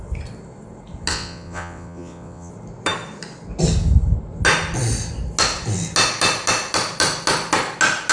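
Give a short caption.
Forks and spoons clinking and scraping against plates.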